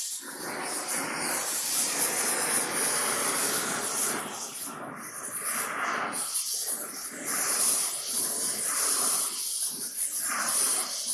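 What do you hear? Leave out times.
Oxy-fuel torch flame hissing steadily as it heats the pivot bore of a cast-iron tractor front axle casting, warming it to expand the hole for a shrink fit of chilled bushings. The hiss dips briefly several times and comes back.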